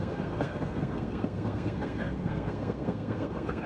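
Boston Red Line 01400-series subway car running at speed, heard from inside the car: a steady loud rumble of wheels on rail with frequent short clicks, clickety-clack over the track.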